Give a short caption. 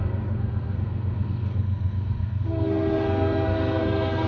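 Freight diesel locomotive's multi-chime air horn sounding the grade-crossing pattern.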